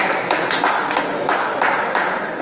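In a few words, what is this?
clapping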